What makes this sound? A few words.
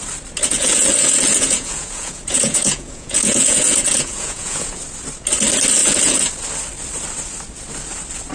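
sewing machine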